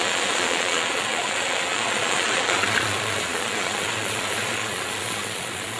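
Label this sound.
floodwater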